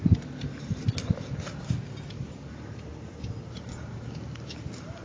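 Knife blade scraping and paring the skin off a piece of ginger root, a run of short light scrapes and clicks that is busiest in the first two seconds and then thins out.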